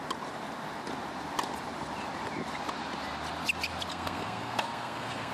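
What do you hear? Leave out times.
Tennis balls struck by a racket on groundstrokes and bouncing on a hard court.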